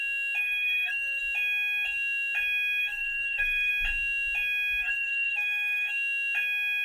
Dumfries, UK - fire alarm ...
fire alarm ... dpa 4060s in parabolic to mixpre3 ... best part of two hours before it was silenced ...